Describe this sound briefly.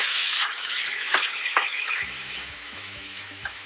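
Beef cubes with onions frying in hot oil in a nonstick pan, stirred with a wooden spatula that clicks and scrapes against the pan.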